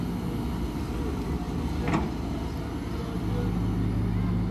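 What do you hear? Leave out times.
Hidromek 230LC crawler excavator's diesel engine running steadily under hydraulic load while digging.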